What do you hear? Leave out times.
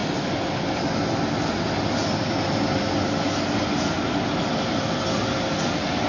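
Steady mechanical drone of running machinery, with two low hum notes held through it and no change in level.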